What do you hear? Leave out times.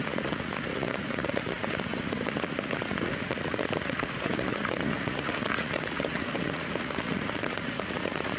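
Torrential rain falling: a loud, steady, dense crackle of drops.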